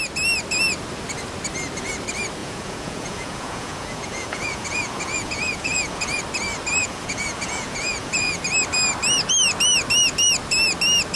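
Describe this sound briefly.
Diederik cuckoo calling.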